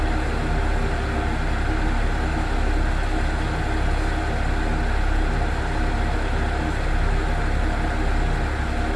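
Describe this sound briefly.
An ET127-series electric multiple unit standing at a station, its onboard equipment giving a steady hum with several constant tones.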